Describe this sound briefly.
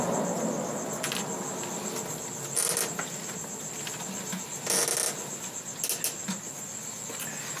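A cricket trilling steadily at a high pitch.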